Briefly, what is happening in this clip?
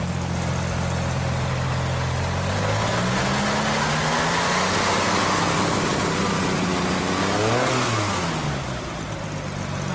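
Air-cooled flat-six of a 1966 Yenko Stinger Corvair running at idle.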